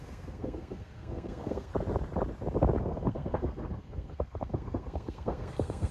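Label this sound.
wind and surf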